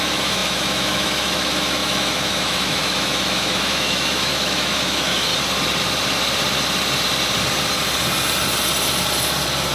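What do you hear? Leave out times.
Kobelco SK140 crawler excavator's diesel engine running steadily while the machine swings and works its hydraulics.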